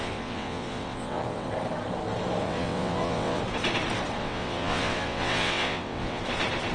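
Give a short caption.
A 1996 Nova Bus RTS-06 transit bus with a Detroit Diesel Series 50 engine running, a steady din broken by several short, louder bursts of noise.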